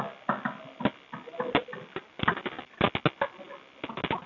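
Chalk writing on a chalkboard: a quick, irregular run of taps and short scratches as letters are formed.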